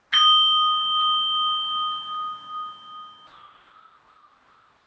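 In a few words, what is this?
bell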